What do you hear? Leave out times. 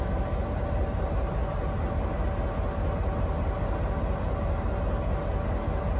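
Steady low rumble of an N class diesel locomotive standing at the platform.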